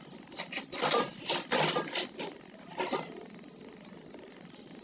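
Nursing kittens making short, irregular wet smacking and sucking sounds over the first few seconds. About three seconds in, a steady thin high-pitched tone begins and holds.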